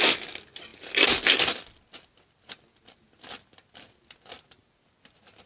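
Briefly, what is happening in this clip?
A toy gumball machine being handled: faint scattered clicks and knocks.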